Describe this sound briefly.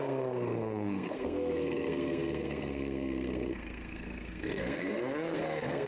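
Tuned MINI Cooper S (F56) turbocharged 2.0-litre four-cylinder with catless downpipes, revved over and over at a standstill.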